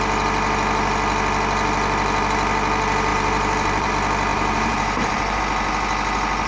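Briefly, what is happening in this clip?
Excavator's diesel engine idling steadily.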